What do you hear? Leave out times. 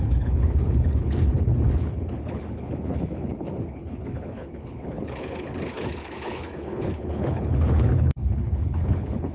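A miniature railway train running along its track, heard from its open carriage: the wheels clatter on the rails, and gusts of wind buffet the microphone several times.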